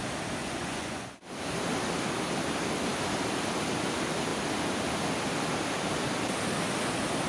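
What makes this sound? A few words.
waterfall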